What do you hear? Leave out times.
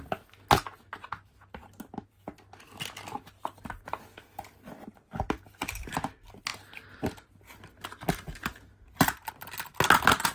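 A padlock's retail packaging being cut with shears and pulled apart: irregular snips, snaps and crinkling.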